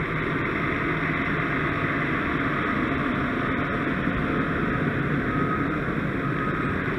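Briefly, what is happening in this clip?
Fire engine's engine running steadily at the fireground, a constant mechanical drone.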